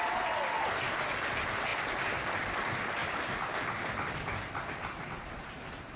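Crowd applauding, with a few calls rising and falling in pitch over it at the start. The clapping dies away over the last couple of seconds.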